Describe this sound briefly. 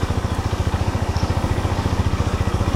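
Royal Enfield Himalayan's single-cylinder engine running at low speed through town.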